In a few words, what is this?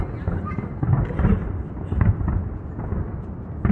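fireworks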